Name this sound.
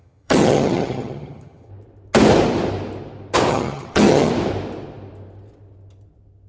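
pistol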